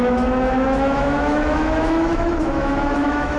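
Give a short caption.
Yamaha XJ6 Diversion F's 600 cc inline-four engine running through an aftermarket Black Widow exhaust while riding inside a road tunnel.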